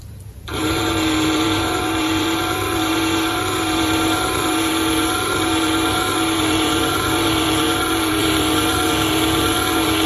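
Small geared DC motor driving a variable air capacitor, running with a steady whine that starts about half a second in. It turns the capacitor's plates slowly toward full mesh.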